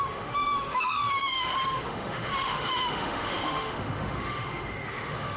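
Gulls calling: a run of short, repeated cries over a steady background hiss, thinning out after about three seconds.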